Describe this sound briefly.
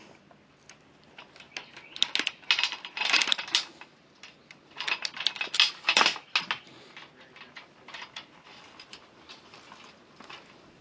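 Metal-on-metal clicking and scraping as a Sta-Lok former cone is worked onto the inner core strands of a wire rigging cable, catching on a burr at the core's end. The clicking comes in several short bursts with pauses between them.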